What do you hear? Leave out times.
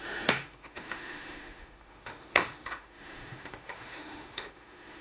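A plastic spudger prying at the seam of an LG Gram 16 laptop's bottom cover: scattered sharp clicks and snaps as the cover edge is worked, with soft scraping and handling noise between them.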